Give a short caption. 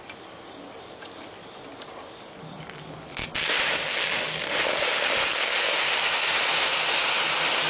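Homemade steam boiler hissing as water fed back through its copper heat-exchanger coil makes steam. The hiss starts with a few sharp pops, swells.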